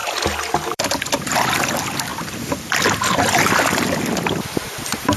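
Kayak paddle strokes, the blades dipping and splashing in the lake water.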